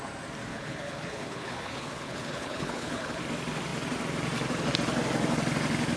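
A motor engine running steadily, growing louder over the second half.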